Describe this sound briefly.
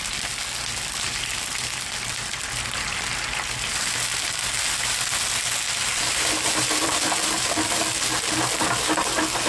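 Food sizzling in hot oil in a frying pan.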